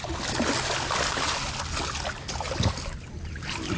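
Water splashing and sloshing right beside a small fishing skiff as a hooked snook thrashes at the surface, with two dull thumps.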